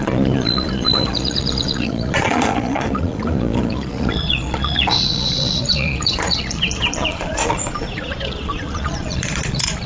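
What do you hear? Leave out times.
Birds chirping.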